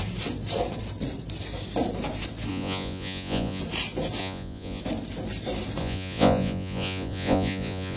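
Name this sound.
footsteps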